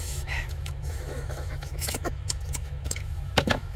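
Close-up eating sounds of people chewing goat head meat and picking at it with their fingers: scattered short wet clicks and smacks, the sharpest about three and a half seconds in, over a steady low hum.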